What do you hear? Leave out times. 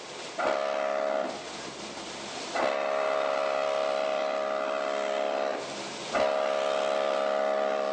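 Deep ship's horns sounding long, chord-like blasts as a ship leaves port, broken by a few short pauses; before them there is a steady rushing noise.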